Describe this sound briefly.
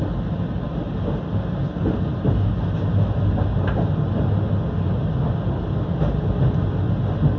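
Passenger train in motion heard from inside the carriage: a steady low rumble of the wheels running on the track.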